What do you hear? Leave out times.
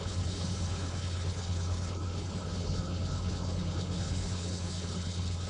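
Electric bench grinder motor running with a steady hum, while a D2 steel bowie knife blade is ground on its wheel, giving a steady hiss that shifts a few times as the blade is moved.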